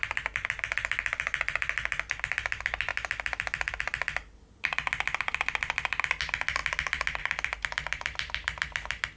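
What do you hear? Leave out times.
Typing on a lubed mechanical keyboard: an OwLabs Jelly Epoch with an aluminium plate, full foam, broken-in Hyperglide MX Black linear switches and MT3 PBT keycaps.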